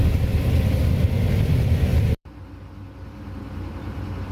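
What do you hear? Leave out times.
John Deere combine harvesting soybeans, heard from inside the cab as a loud, low, steady rumble of engine and threshing.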